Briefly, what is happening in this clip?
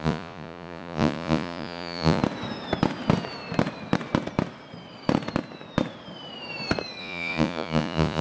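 Fireworks display: aerial shells bursting in a rapid, irregular run of booms and cracks.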